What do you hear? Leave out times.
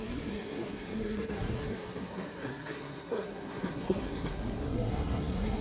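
Freight train of covered hopper cars rolling along the rails: a steady rumble and clatter of wheels on track.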